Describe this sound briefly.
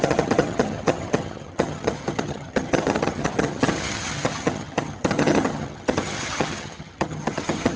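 Fireworks going off in quick succession: dense crackling and popping with many sharp bangs, from ground fountains and bursting aerial shells.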